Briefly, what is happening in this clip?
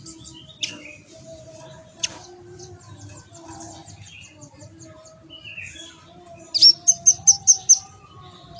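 Velvet-fronted nuthatch (rambatan) calling.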